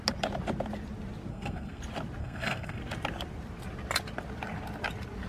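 Irregular light metallic clicks and taps from a socket wrench and extension being worked at a steering wheel hub, over a steady low rumble.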